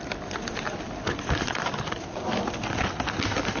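Foil-lined snack packet crinkling as a hand rummages inside it: irregular sharp crackles and rustles.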